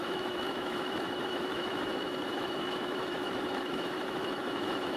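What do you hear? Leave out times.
Scattered light metal clicks and knocks while a steel blank is set in the lathe's four-jaw chuck.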